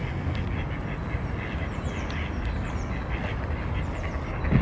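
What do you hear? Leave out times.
A duck gives a quick run of about seven quacks, the first loudest and each following one a little fainter. Faint high chirps and a steady outdoor hiss are heard throughout.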